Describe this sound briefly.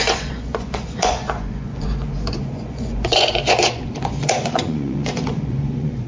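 Loose plastic gouache pans clicking and tapping against a metal tin palette as they are picked up and set into their slots, in irregular sharp clicks.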